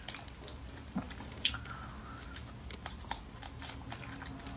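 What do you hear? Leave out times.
Cooked crustacean shells being cracked and pulled apart by hand, close to the microphone, with chewing and small clicks of shell against a plate.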